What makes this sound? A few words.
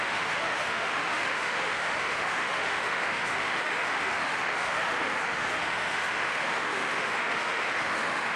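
audience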